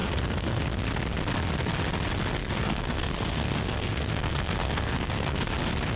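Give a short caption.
Onboard sound of a Suzuki SV650 ridden hard on track: wind rush and the V-twin engine's noise blended into a steady, very loud roar that overloads the microphone.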